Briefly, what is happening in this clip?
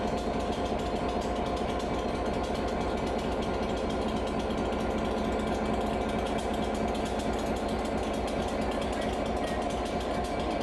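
Class 67 diesel-electric locomotive's EMD two-stroke V12 diesel engine running at standstill, heard up close as a loud, rapid, even throbbing with a steady whine over it.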